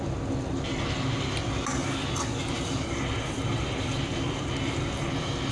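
A metal spoon stirs thick curry masala in an aluminium kadai, scraping through the paste, with a sharp clink of spoon on pan about one and a half seconds in. A steady low hum runs underneath, and a faint sizzling hiss begins about half a second in.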